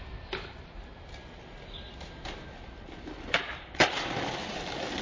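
Skateboard wheels clicking over pavement joints, then a sharp pop about three and a half seconds in and a brief lull while the board is in the air. About four seconds in comes a loud slap as the board lands a jump down a stair set, followed by the steady rumble of urethane wheels rolling away on concrete.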